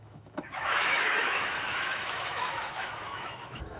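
Studio audience laughing. The laughter breaks out about a second in and slowly dies away toward the end, after a brief knock.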